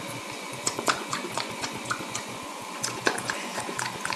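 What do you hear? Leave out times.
Domestic cat lapping water in a sink: faint, irregular wet clicks and ticks.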